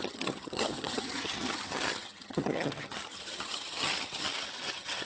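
Plastic shrink-wrap crackling and crinkling as it is torn and pulled off a trading card box, with a single knock about two and a half seconds in.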